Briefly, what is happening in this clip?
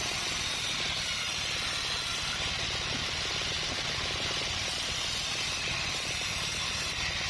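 Large 36-inch sawmill band saw running steadily and ripping Sonokeling (Indian rosewood) timber.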